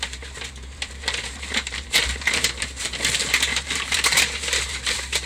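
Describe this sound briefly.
Brown paper mailer packaging rustling and crinkling close to the microphone as it is handled and pulled open to get a box out, a dense run of small crackles.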